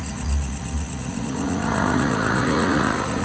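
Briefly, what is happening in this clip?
A steady low mechanical hum like an engine running.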